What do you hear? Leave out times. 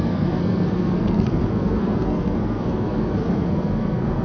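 Car cruising at highway speed: steady road and engine noise with a low hum.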